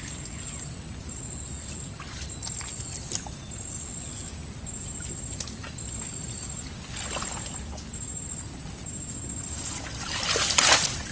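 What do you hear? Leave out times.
River water trickling and sloshing as a wet, mud-laden bubu naga net trap is hauled out of the water and drains.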